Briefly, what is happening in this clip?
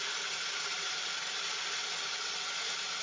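Electric corn mill with 180 mm grinding discs, driven by a 2.2 kW motor, running at full feed while cracking dried corn kernels into grits. A steady, even grinding noise, mostly high-pitched, with no change in level.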